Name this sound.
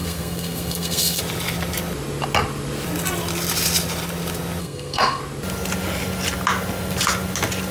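spoon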